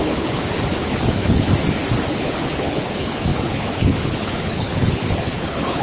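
Steady hiss of heavy rain heard from under shelter, with a few soft low thumps, the loudest about three and a half seconds in.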